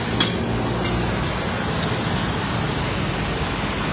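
Steady low vehicle rumble, with two faint clicks, about half a second and two seconds in.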